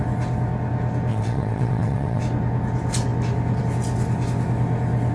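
A steady low hum from a kitchen appliance, with a few faint soft taps and clicks from hands working cookie dough in a glass bowl.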